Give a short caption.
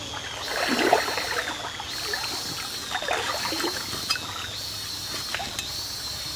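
Cleaver blade scraping between fish skin and flesh and along a wooden cutting board as fillets are skinned, in irregular strokes.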